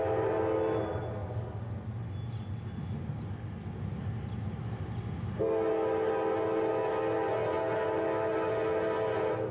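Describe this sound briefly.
Norfolk Southern GE D9-40CW diesel locomotive approaching, its engine rumble building, and sounding its air horn for a grade crossing.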